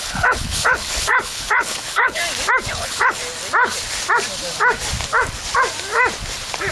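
A dog barking over and over in short, high-pitched yips, about two a second, each bark rising and falling in pitch.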